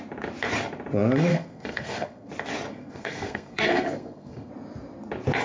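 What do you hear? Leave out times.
Kitchen knife slicing button mushrooms on a wooden cutting board.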